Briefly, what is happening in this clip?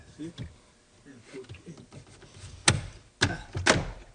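Plastic B-pillar trim cover being pushed and knocked onto its clips by hand: handling rubs.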